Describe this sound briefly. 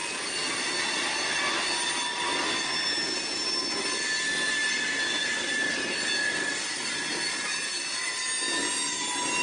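Freight train's covered hopper cars rolling through a grade crossing, the wheels squealing with several high, shifting tones.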